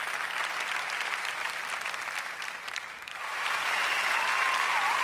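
Crowd applause, a dense, steady clapping that dips briefly a little past halfway and then swells again.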